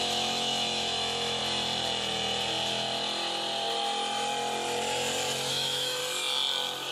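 Older Ford pickup truck doing a burnout: its engine is held at high, steady revs while the rear tyres spin and smoke. The sound eases slightly near the end.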